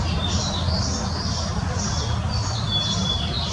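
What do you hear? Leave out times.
Songbirds calling and singing.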